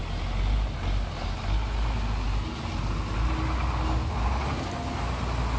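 Mitsubishi Fuso tow truck's diesel engine running low and steady as it drives slowly past at close range, with a brief hiss of air from its air brakes near the end.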